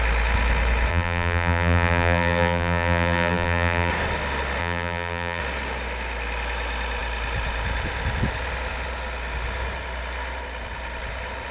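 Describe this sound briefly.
Mercedes-Benz Unimog's diesel engine working hard as the truck ploughs through deep snow.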